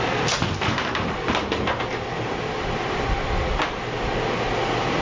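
Wooden bed frame parts knocking and clattering several times as they are handled and laid down, over a steady loud fan-like running noise.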